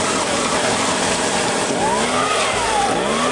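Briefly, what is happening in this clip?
Echo PB-580T two-stroke backpack leaf blower running, with a loud steady rush of air from the nozzle.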